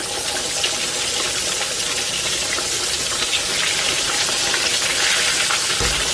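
Curry-powder-coated Spanish mackerel steaks deep-frying in hot oil in a wok: a steady dense sizzle and crackle of bubbling oil as a wire strainer stirs and turns the fish. A soft low thump comes near the end as a steak is flipped over.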